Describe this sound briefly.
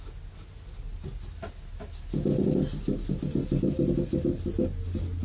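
Hammond A-100 upper-manual keys being pressed and released in quick runs under the hand, the key action giving only soft tapping and rubbing, with no clunk: the upstop and downstop felts have just been replaced.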